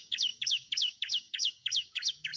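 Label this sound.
prinia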